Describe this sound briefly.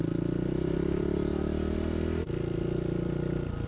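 Small dirt bike engine running steadily close by, its pitch rising and falling as the throttle opens and closes.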